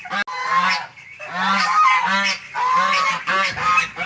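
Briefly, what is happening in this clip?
A flock of domestic geese honking loudly and continuously, call after call overlapping.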